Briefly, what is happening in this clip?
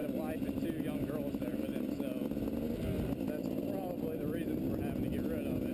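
2012 KTM 250 XCW's 250 cc two-stroke single running under load as the bike is ridden over grass.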